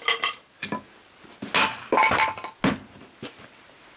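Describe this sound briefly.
The restored old Soviet axe splitting kindling on a chopping stump: a string of sharp chops and knocks, with the split dry sticks clinking and clattering.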